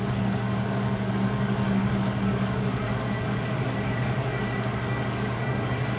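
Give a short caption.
A steady low hum of two constant pitches, holding level without any sudden events.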